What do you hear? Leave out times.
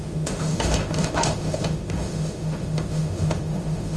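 Plastic clicks and scraping from a PMG 802 rotary telephone's handset being handled and opened.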